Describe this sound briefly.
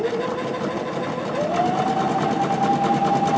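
Household electric sewing machine stitching a close zigzag (satin) stitch along one side of a buttonhole.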